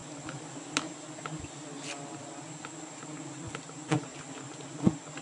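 Giant honeybees (Apis dorsata) buzzing in a steady swarm drone around their comb, with a few sharp taps, the loudest about four and a half seconds in.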